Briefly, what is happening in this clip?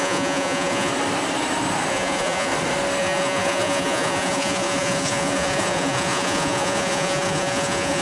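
Hardinge Quest GT27 CNC lathe running under power.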